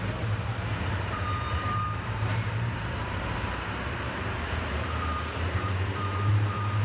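Oliver 77 tractor engine idling steadily, with a reversing alarm's high beeps sounding on and off over it.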